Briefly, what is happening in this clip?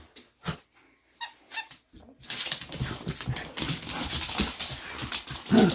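Two dogs, a dachshund and a long-haired dog, play-wrestling on a wooden floor: irregular scuffling and low growly grumbles.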